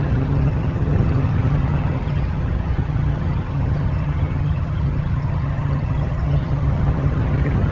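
Steady outdoor ambient noise, mostly a low rumble with a light hiss above it and no distinct events.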